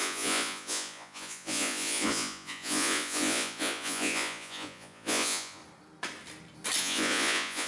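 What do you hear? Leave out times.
Cowboy boots stomping on and grinding the smashed pieces of model train buildings: irregular crunching and crackling of the broken pieces, with the knocks of the boots coming down, again and again.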